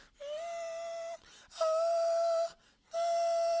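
A male singer holding three high notes on the same steady pitch, one after another with short breaks, in a light, head-voice-like tone; the middle note is the loudest.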